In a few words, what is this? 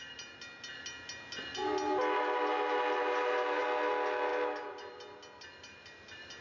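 train horn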